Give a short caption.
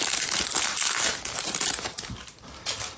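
Foil wrapper of a baseball card pack being torn open and crinkled by hand.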